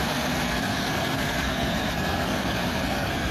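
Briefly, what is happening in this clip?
Rolls-Royce Trent 772B-60 turbofans of an Airbus A330-243 running at taxi idle close by: a steady jet whine over a rushing hiss.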